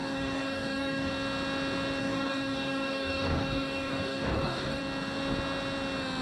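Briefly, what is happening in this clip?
Electric motor and propeller of a Hubsan Spyhawk model plane whining steadily in flight, with wind rush, heard from a camera mounted on the plane.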